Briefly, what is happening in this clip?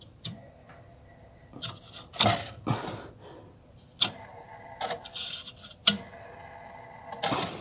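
Irregular clicks, knocks and short scrapes of hands handling a clothes dryer's plastic blower fan and its metal motor bracket, with quiet gaps between them.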